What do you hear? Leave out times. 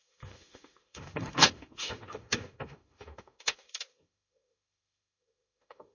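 Wooden cabinet and closet doors and their latches in a camper van being opened and shut and handled: several separate bursts of knocks, clicks and rattles, with silence between them.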